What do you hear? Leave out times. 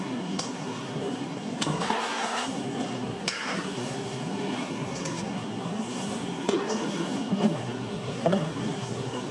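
Bakery kitchen work.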